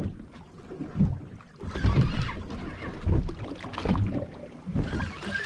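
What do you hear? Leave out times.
Water sloshing and slapping against the hull of a boat drifting in offshore swells, in irregular surges.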